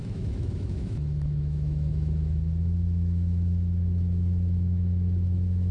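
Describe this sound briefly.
Toyota Yaris 1.3 four-cylinder with an aftermarket dual-muffler exhaust, heard from inside the cabin while driving. It makes a low engine and exhaust drone that shifts in pitch several times as the car picks up speed.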